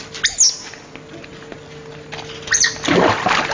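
Short, high, squeaky animal calls, each rising and then falling in pitch, repeated several times. A brief rough, noisy sound comes about three seconds in.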